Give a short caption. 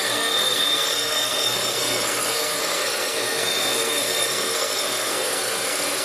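Delta 14-inch bandsaw running and ripping along a pencil line in a straight board, a test cut to find the blade's drift.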